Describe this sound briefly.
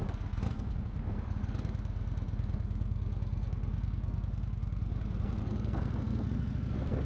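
Motorcycle engine running as the bike pulls away and rides along the road, a steady low engine note with a few sharp knocks along the way.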